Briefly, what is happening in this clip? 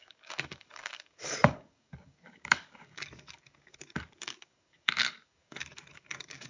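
Pills rattling in a plastic prescription bottle and clicking as they drop into a plastic pill organizer: irregular sharp clicks and taps with short rattles.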